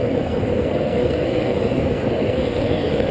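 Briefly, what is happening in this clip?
Steady rushing of air around a sailplane's canopy in flight, heard from inside the cockpit.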